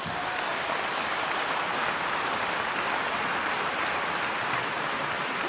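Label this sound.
audience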